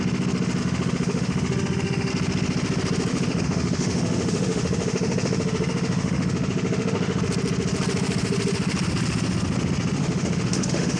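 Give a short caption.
A small fishing boat's engine runs steadily with a fast, even firing beat.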